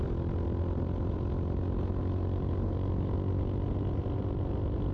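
Motorcycle engine running steadily at cruising speed on the open road, heard from the rider's seat.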